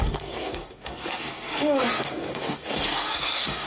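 Packaging being handled and set down: rustling with several knocks and a couple of thumps, and a short vocal sound about two seconds in.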